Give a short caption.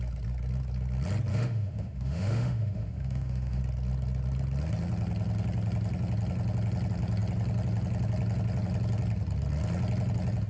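Car engine idling with a steady low rumble, revved up and back down a few times.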